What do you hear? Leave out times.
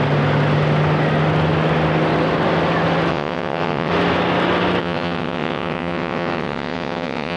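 Pro stock pulling tractor's turbocharged diesel engine running at full power under the load of the sled.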